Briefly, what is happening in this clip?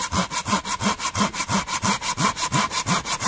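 Folding pruning saw cutting through a wooden pole with quick back-and-forth strokes, in several runs with short pauses between them. A couple of sharp knocks fall in the pauses.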